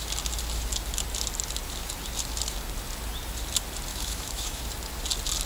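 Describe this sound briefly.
Plastic food packet crinkling and rustling as it is handled and opened, a dense run of sharp little crackles throughout.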